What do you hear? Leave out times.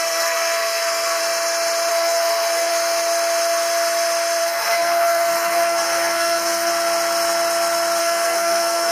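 CNC-Step High-Z router milling a brass plate with a small end mill: the spindle runs at high speed with a steady high-pitched whine and cutting hiss. The tone shifts slightly a few times as the cut moves along.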